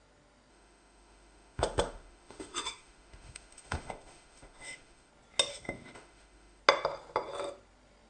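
Table knife cutting through a chocolate-coated cake and scraping and clinking against the plate beneath, in a series of short bursts starting about one and a half seconds in.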